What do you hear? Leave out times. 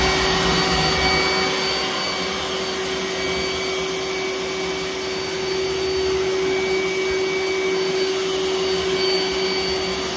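iRobot Roomba s9 robot vacuum running over thick high-pile carpet.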